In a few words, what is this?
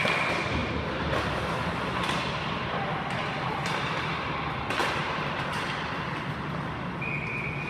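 hockey practice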